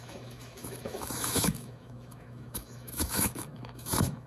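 Chef's knife chopping onion on a cutting board: a few irregular chops and scrapes, with the loudest knock of the blade on the board near the end.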